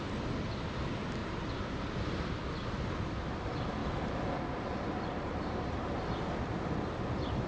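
Freight train of tank cars rolling past: a steady rumble of steel wheels on rail, with faint high ticks about once a second.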